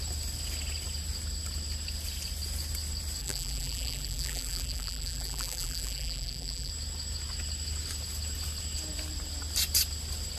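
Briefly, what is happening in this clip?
Steady chorus of forest insects.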